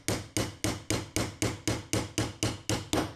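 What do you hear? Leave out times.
Hammer striking a punch on the inner race of a ball bearing, tapping the press-fit bearing down onto a Muncie 4-speed input shaft.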